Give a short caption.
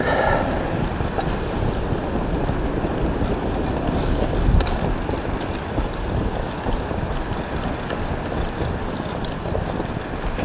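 Chinese two-stroke bicycle engine kit (a "China Girl" tightcase motor) running steadily as the motorized bicycle rides through deep snow, with wind noise on the microphone.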